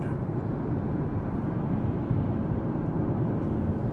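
Steady road and engine noise of a car driving at speed, heard from inside the cabin.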